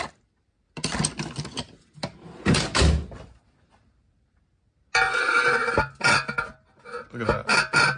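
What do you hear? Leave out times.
Hand tools clattering and knocking as a screwdriver is picked out of a cluttered tool drawer.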